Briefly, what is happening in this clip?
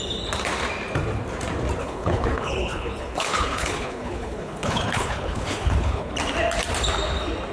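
Badminton rackets striking the shuttlecock in a rally, a run of sharp cracks, over a babble of voices, all echoing in a large sports hall.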